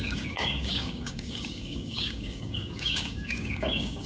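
Birds chirping in the background, several short calls, with one sharp click about half a second in.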